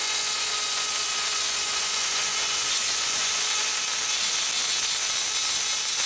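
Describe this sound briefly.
Makita cordless impact wrench hammering a long lag screw into a wood stump, played back sped up many times over. The result is a steady, high-pitched buzz with a couple of steady tones running through it.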